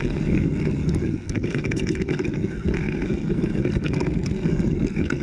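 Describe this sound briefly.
Loud, continuous ride noise from a camera mounted on the handlebars of a bike going fast over a rough dirt trail: wind buffeting and rumble.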